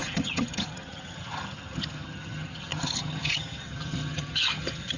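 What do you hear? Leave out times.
Light clicks and taps of fruit and a plate of chili salt being handled at a table.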